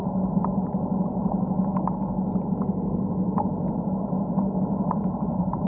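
Underwater reef ambience: a steady muffled low rush and hum, with scattered faint clicks and pops at irregular intervals.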